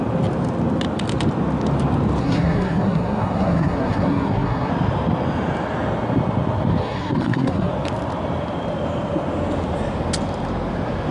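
Steady outdoor background noise of distant road traffic, with a few short faint clicks scattered through.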